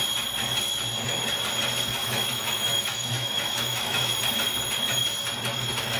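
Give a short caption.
Antique hand-cranked bench grinder turned by its crank, its gear train whirring steadily with a high, even whine while a small steel pin is held against the spinning grinding wheel.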